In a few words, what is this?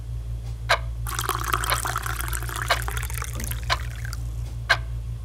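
clock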